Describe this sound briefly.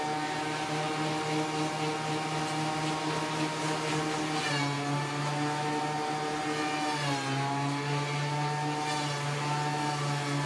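Benchtop thickness planer running steadily with its motor loaded by boards fed through one after another.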